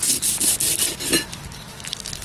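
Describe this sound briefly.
Large knife chopping lemongrass stalks on a chopping block.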